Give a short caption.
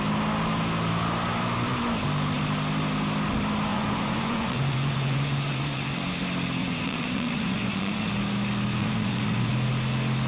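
Onboard sound of a Suzuki SV650 motorcycle's V-twin engine under way, with steady wind noise on the microphone.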